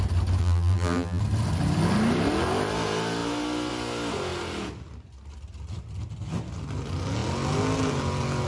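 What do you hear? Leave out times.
Drag-race car engines running loud, revved up and down in two long pulls.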